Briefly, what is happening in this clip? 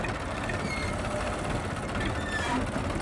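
Tractor diesel engine idling steadily.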